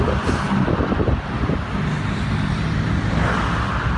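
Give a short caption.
Steady motorway traffic noise mixed with the low rumble of running heavy diesel truck engines, the rumble swelling now and then.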